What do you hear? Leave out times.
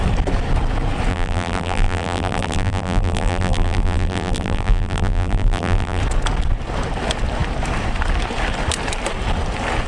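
Mountain bike riding over a rough gravel track: steady tyre rumble and wind buffeting the camera's microphone, with frequent sharp clicks and rattles from stones and the bike.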